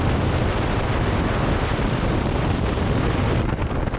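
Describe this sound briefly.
Boeing Stearman biplane's radial engine running as the plane rolls on the ground, with heavy wind rush on the microphone.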